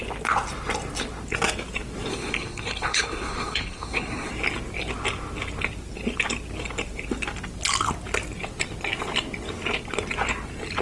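A person chewing a mouthful of pizza close to the microphone: irregular wet mouth smacks and soft crunches of crust, with a few sharper smacks standing out.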